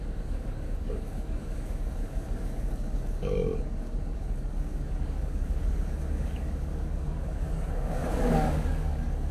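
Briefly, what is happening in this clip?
Car driving along a road: a steady low engine and road rumble.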